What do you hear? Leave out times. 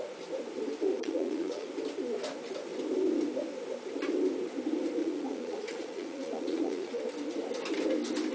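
Pigeons cooing continuously, several calls overlapping in a steady, low warbling murmur.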